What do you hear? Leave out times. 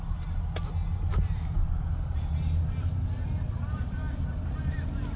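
Steady low vehicle rumble, heard inside a pickup cab.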